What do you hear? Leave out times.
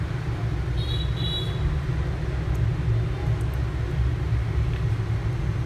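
Steady low rumble of road traffic in the background, with a few faint clicks as the phone's plastic and metal parts are handled.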